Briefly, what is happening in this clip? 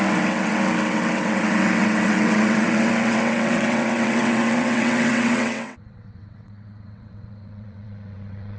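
DeltaHawk DH-180 four-cylinder two-stroke diesel in a Cirrus SR20, running on the ground with the propeller turning.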